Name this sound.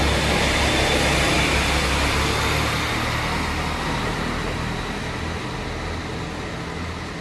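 train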